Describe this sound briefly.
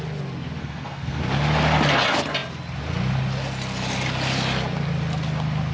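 Ford Bronco engine running at low revs, its pitch rising and falling slightly as it crawls over snow-covered rocks, with a few short sharp knocks along the way.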